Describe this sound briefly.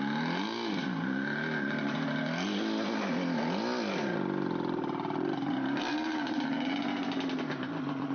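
Yamaha Banshee twin-cylinder two-stroke engine in a riding lawn mower, revving up and down as it is driven.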